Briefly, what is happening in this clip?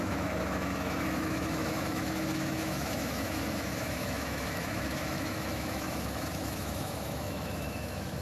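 New Holland tractor's diesel engine running steadily while pulling a Claas round baler through a hay swath.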